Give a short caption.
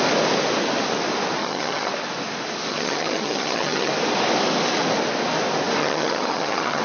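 Sea waves breaking on a shore of rocks and pebbles, the surf crashing and washing over the stones.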